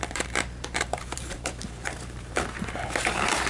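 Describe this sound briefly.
Packaging of a Yu-Gi-Oh! structure deck crinkling and tearing as it is opened by hand.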